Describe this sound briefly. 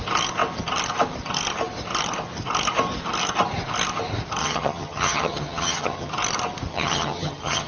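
Hand ratchet wrench and socket cranked back and forth on a lug nut.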